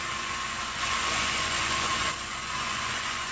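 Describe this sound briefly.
Sawmill saw running and cutting very hard keranji timber: a loud, steady whine and hiss.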